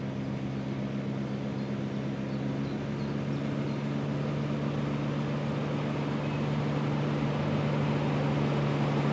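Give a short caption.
Engine of a lifted Jeep Cherokee XJ pulling under load up a dirt track, a steady engine note growing louder as the vehicle approaches.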